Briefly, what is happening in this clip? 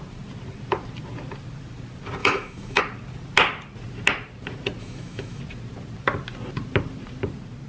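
Scones being cut with a serrated knife on a wooden cutting board.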